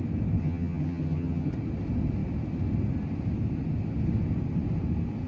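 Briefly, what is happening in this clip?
Inside the cabin of an Emirates Airbus airliner at takeoff thrust: the jet engines and rushing air make a loud, steady deep rumble with a thin high whine on top, through the takeoff roll, liftoff and initial climb.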